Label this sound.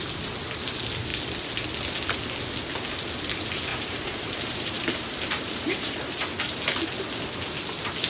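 rain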